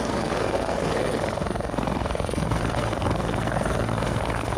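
Helicopter running steadily: a fast, even rotor chop with a thin, steady high whine above it.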